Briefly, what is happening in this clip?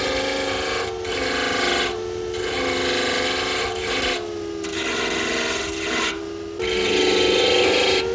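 Electric disc sander grinding a piece of ivory.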